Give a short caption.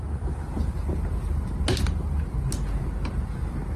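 Clear plastic bag wrapping a vinyl figure crinkling and rustling as it is handled, in irregular bursts with small clicks and taps between them.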